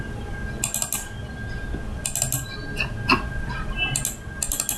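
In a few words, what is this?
computer mouse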